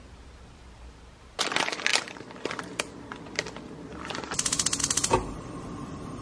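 A plastic noodle packet crinkling and being handled. It is followed by a gas stove's spark igniter clicking rapidly, about fifteen clicks in under a second, ending in a low thump as the burner lights.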